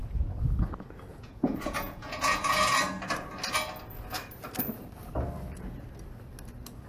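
Metal tie-down chains and hardware clanking and rattling on a steel equipment trailer, starting with a sharp knock about a second in and tapering to scattered clicks.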